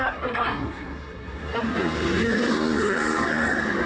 Stargarder Str., Berlin, Germany - 2 Saxophonists entertain the street from above
I just happened to be cycling past when 2 saxophonists started playing from high windows on opposite sides of the street and people stop to listen. So a hurried recording to capture the moment. Traffic still passes and there's a rare plane. My area has had none of the mass applause for health workers or coordinated bell ringing describe from elsewhere. But spontaneous individual sonic acts definitely fit with the Berlin character and this is one of them. I really like that until the applause happens in the recording you have no idea other people are there. The clapping reverberating from the walls reveals not only them but the size and dimensions of the street.
Deutschland, 28 March